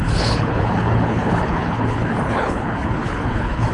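Steady low rumble of road traffic in an urban street.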